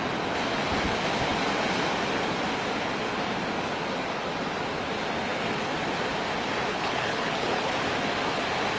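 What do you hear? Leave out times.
Steady rushing noise of sea surf and wind on the microphone along an open shore.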